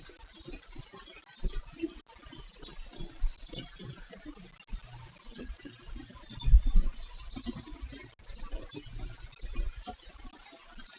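Computer mouse button clicking faintly, roughly once a second at uneven intervals, each click a quick double tick of press and release. A soft low rumble comes about six seconds in.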